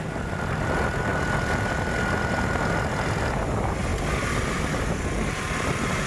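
Motor scooter riding along, its engine running under a steady rumble of wind on the microphone.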